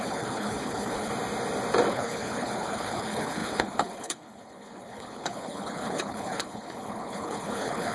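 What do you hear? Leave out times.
Scattered sharp clicks and knocks of hands handling ignition coil connectors and a ratchet under the engine, over a steady background hiss.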